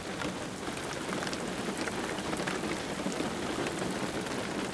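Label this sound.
rain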